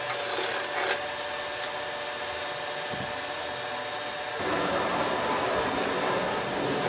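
Industrial sewing machine running steadily, stitching a waistband onto denim pants, with a steady motor hum that gets louder a little over halfway in.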